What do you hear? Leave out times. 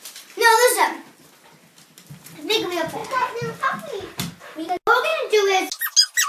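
Children's voices in short exclamations.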